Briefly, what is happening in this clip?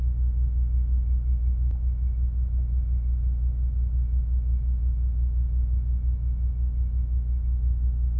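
Ship's engine running steadily, a low droning hum.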